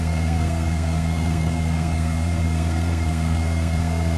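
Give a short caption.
Steady drone of a news helicopter's engine and rotor heard from inside the cabin: an even low hum with several steady tones above it.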